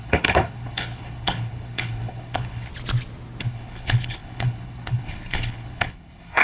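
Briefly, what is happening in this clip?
Irregular clicking and tapping of typing on a laptop keyboard.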